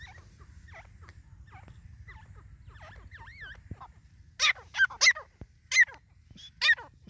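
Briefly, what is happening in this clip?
A white teetar, a white-plumaged grey francolin, calling in runs of short, sharp, loud notes.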